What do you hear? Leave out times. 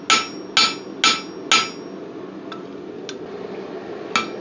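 Hand hammer striking the hot end of a bar held upright on the anvil to upset it.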